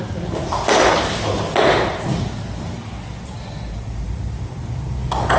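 Table tennis ball clicking: two sharp ball strikes about a second apart, then near the end a rally starts, with quick clicks of the ball off bats and table.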